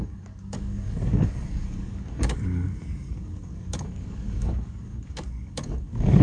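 Scattered sharp clicks and knocks, about six of them, with low rumbling handling noise about a second in and again near the end, inside a car's cabin.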